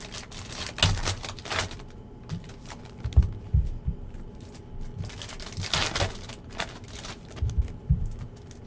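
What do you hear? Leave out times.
Foil-wrapped trading-card packs being torn open and crinkled by hand, in about five bursts of crinkling, with a few soft knocks from cards handled on the table in between.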